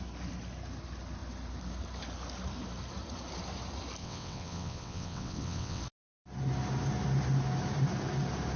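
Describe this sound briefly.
Four Winns 268 cruiser's engine running with a steady low hum as the boat moves slowly.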